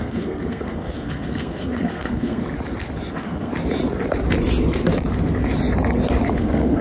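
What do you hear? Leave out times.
Cat chewing and licking flakes of tuna off a plate, heard close up: a steady run of small, irregular wet clicks.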